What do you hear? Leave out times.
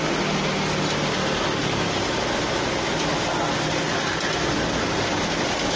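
Chestnuts and hot stones churning in a large steel roasting pan, a steady rough rattling hiss.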